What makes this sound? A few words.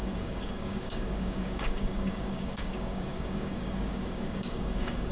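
keyboard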